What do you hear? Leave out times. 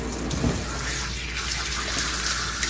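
Water spraying steadily from a hose nozzle onto a dog's wet coat and splashing into the tub. A few sharp knocks break in.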